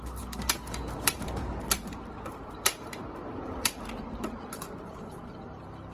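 Hand staple gun firing staples through bubble wrap into a wooden frame: five sharp clacks, roughly a second apart, with the plastic sheet rustling under the hands between them.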